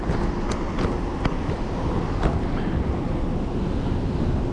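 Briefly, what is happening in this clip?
Wind buffeting the microphone over sea water washing around a boat, a steady low noise.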